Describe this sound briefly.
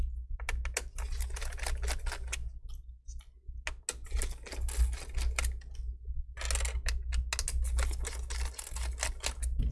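Irregular small clicks and taps of a precision screwdriver turning the battery's retaining screws and of fingers working the battery connector inside an opened laptop.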